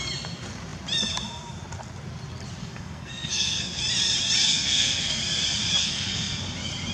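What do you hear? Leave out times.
Infant macaque screaming.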